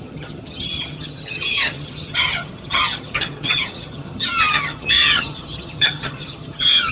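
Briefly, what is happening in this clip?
A flock of black-headed gulls calling over and over with short, harsh cries that overlap, with wings flapping as birds take off and land on the water close by. The flock is feeding.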